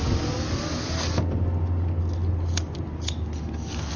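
Low, steady rumble of a car interior while riding, with a few sharp clicks in the second half.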